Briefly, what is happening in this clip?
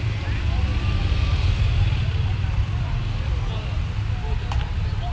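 Steady low rumble of road traffic.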